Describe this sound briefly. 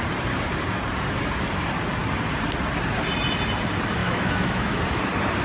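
Steady outdoor street noise, a low traffic hum, with a couple of faint clicks.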